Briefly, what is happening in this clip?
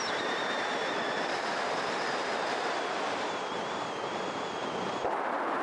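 Loud, steady rush of wind over the microphone of a mountain bike descending a paved mountain road at high speed.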